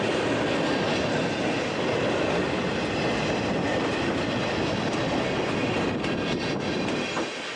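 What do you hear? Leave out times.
Freight train cars, covered hoppers and tank cars, rolling steadily past, steel wheels clattering over the rail joints.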